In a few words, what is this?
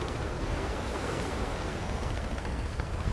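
ocean waves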